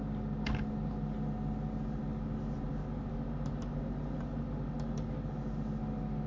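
A few scattered clicks of a computer mouse and keyboard, a sharper one about half a second in and quick pairs around three and a half and five seconds in, over a steady low electrical hum.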